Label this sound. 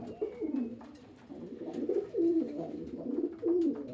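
pigeon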